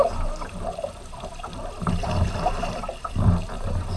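Kayak paddles dipping and pulling through lake water, with splashing and gurgling as the tandem kayak moves along.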